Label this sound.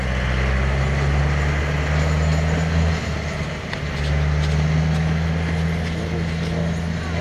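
engine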